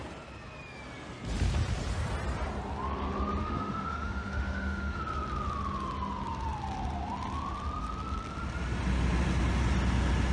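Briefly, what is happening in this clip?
Emergency vehicle siren wailing: its pitch climbs, slowly falls and climbs again, over a steady low rumble of street noise.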